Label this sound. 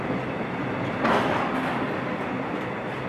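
freight train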